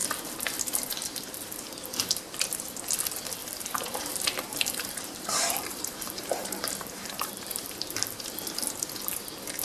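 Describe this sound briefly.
Wooden spoon stirring thick, creamy risotto as grated parmesan is worked in: faint wet squishing with small, irregular clicks of the spoon against the pan.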